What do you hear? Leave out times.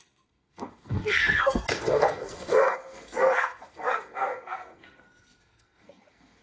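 Dog barking.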